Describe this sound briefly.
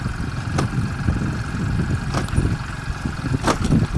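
Motorcycle engine running under way on a rough dirt road, with wind rushing over the microphone.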